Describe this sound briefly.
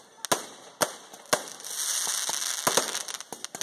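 Fireworks and firecrackers going off.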